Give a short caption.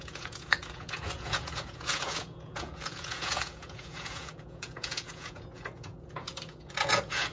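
Rolling pizza cutter slicing through a homemade pizza, its wheel clicking and scraping against the metal pan beneath in an irregular run of taps, with parchment paper rustling.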